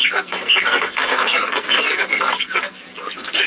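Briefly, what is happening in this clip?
A crowded flock of chickens clucking and calling without pause.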